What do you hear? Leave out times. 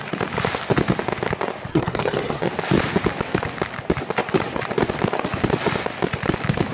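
Aerial fireworks finale bursting overhead. A few separate bangs come first.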